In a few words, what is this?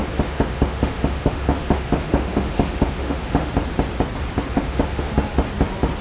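coloured pencil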